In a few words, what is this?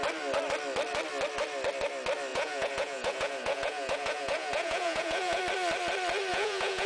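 motorcycle engine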